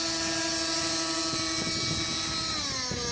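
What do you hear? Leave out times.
TSA Infusion 600N nitro model helicopter's engine and rotor running in flight overhead, a steady high-pitched whine.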